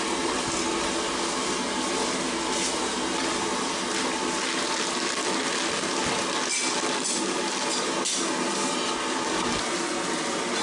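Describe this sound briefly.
Knife slicing dried mullet roe on a wooden chopping block.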